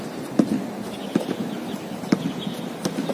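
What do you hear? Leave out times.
Basketball being dribbled on a hard outdoor court.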